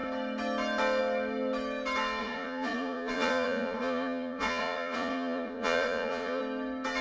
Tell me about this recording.
The Corbais bells, recorded inside the tower.